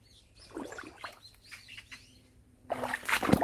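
Small birds chirping in short falling notes. About two and a half seconds in comes a louder burst of crackling rustles, leaves and branches being handled.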